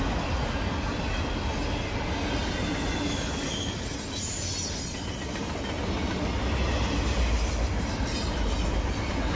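Empty articulated double-stack intermodal well cars (Maxi-Stack type) of a freight train rolling past: a steady rumble of steel wheels on rail with light clicking over the joints. A thin, high wheel squeal rises about two and a half seconds in and fades a few seconds later.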